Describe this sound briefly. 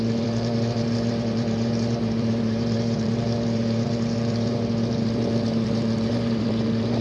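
An engine idling at a steady, unchanging pitch.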